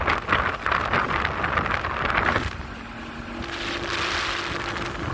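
Small outboard motorboat running at speed over water: gusting wind buffeting the microphone over the engine's steady hum, which shifts a little higher about three and a half seconds in.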